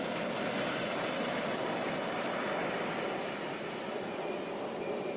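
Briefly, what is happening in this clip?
Heavy shorebreak surf.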